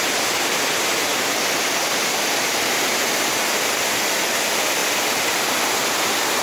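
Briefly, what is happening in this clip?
Steady rushing of the fast-flowing Soča river, an even, unbroken sound of churning water.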